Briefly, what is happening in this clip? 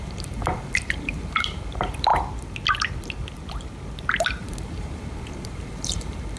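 Feet shifting in a basin of foot-bath water: irregular small splashes and drips, a few at a time with short quiet gaps.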